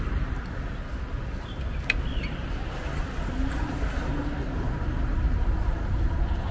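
City street ambience: a steady low rumble of traffic, with a single sharp click about one and a half seconds in.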